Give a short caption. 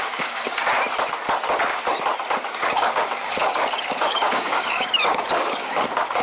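Fireworks display: a dense, continuous crackling of many shells bursting and their stars sparkling, with a few brief whistles from shells in the air.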